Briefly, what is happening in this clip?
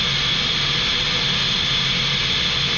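SportCruiser light aircraft's Rotax 912 engine and propeller droning steadily at constant power in flight, a low hum with a steady high tone over it.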